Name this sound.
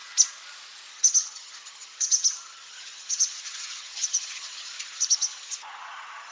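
animal chirps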